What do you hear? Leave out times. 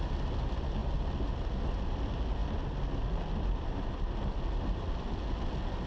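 Heavy rain beating steadily on a car's roof and windscreen, heard from inside the cabin over the low rumble of the moving car.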